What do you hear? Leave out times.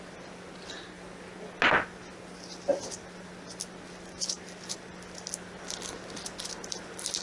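Silicone spatula mashing and stirring softened butter with minced garlic and chives in a glass bowl.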